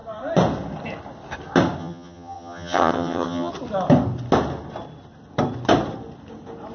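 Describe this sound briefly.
Axe chopping through the sheet-steel cab of an old FNM truck.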